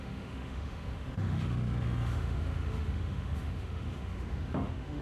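Road traffic rumbling, with a vehicle's engine growing louder about one and a half seconds in. A sharp click near the end.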